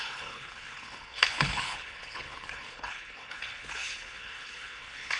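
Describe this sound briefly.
Ice hockey play: skate blades scraping the ice and sharp clacks of sticks and puck.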